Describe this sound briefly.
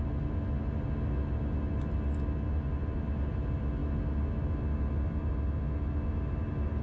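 Steady cabin noise inside an Airbus A319 airliner in flight: a constant deep rumble of jet engines and airflow, with several steady hums held throughout.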